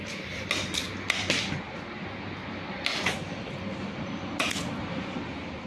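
Paintball markers firing on the field: sharp pops, mostly in quick pairs, repeated every second or two.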